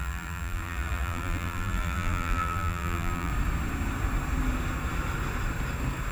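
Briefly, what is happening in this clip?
Airbus A320 airliner's jet engines on landing approach, growing louder as the plane passes low overhead.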